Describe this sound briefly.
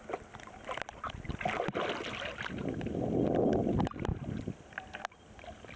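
Water rushing and gurgling over a camera held underwater, a dense low rumble.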